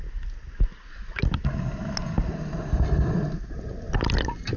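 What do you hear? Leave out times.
Muffled water noise heard through an underwater action camera's housing, gurgling and sloshing, with many sharp clicks and knocks from the speargun and handling.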